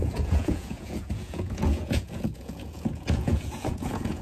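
Packaging being handled and opened by hand: irregular rustling with sharp clicks and knocks, a few louder ones standing out.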